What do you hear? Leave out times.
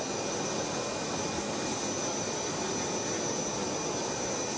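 Turbines of a parked twin-engine business jet running steadily: a loud, even rush of noise with a thin high whine held through it.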